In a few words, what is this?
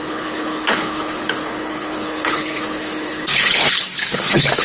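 band saw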